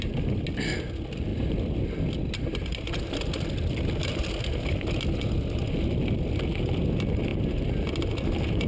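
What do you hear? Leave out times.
Mountain bike ridden fast over a rough dirt singletrack: a loud, steady rumble of wind and tyres on dirt, broken by frequent short rattles and knocks from the bike over the bumps.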